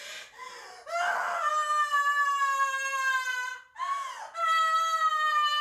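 A woman crying out in anguish: a few short sobbing gasps, then two long high-pitched wailing screams, each sagging slightly in pitch as it is held.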